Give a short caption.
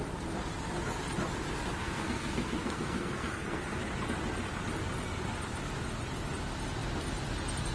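Motor grader's diesel engine running steadily under load as its blade pushes and spreads loose gravel, with gravel grinding along the blade.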